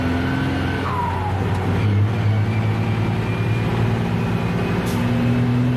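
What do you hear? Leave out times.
Heavy truck's engine running steadily while driving, heard from inside the cab.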